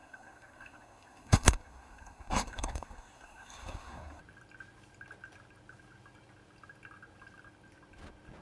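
Hot water poured slowly in a thin stream from a gooseneck kettle onto coffee grounds in a paper-filtered pour-over cone dripper, faint. Two sharp knocks stand out, about a second in and about two seconds in; the first is the loudest sound.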